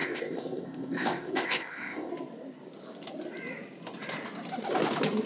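Domestic fancy pigeons cooing, with a few sharp knocks; the loudest pair comes about four and a half seconds in.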